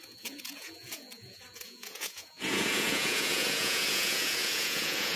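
Ground fountain firework (anar) lit and spraying sparks. After a few faint crackles it catches about two and a half seconds in with a sudden loud, steady hiss that begins to fade near the end.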